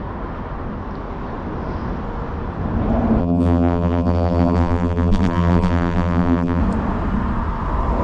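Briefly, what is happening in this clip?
A steady low outdoor rumble.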